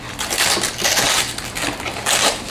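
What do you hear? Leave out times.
Gift packaging being opened and handled on a table: several bursts of rustling and crinkling with light knocks.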